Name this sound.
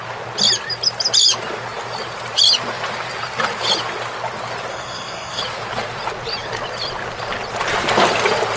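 bird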